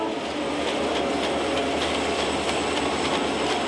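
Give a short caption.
Northwestern Pacific diesel freight locomotives sounding a multi-note air horn: a short blast.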